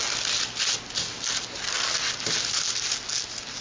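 Tissue-paper sewing pattern piece being folded by hand: irregular crinkling and rustling.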